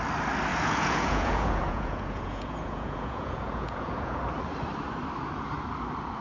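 A van drives past close by: its tyre and engine noise swells to a peak about a half to one and a half seconds in, then fades into steady, quieter road noise.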